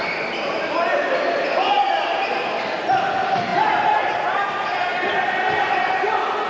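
Basketball game play on a hardwood gym floor: the ball bouncing amid the voices and shouts of players and spectators, with one sharp knock near the end.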